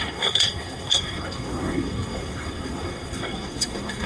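Cutlery clinking against a plate: two sharp clinks in the first second or so, then a few faint ticks.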